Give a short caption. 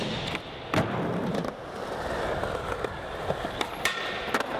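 Skateboard wheels rolling on a smooth concrete floor.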